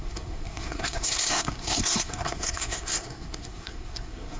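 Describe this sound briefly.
Cardboard, paper and plastic bubble wrap rustling and crinkling in a few short bursts as a small boxed alarm clock is unpacked.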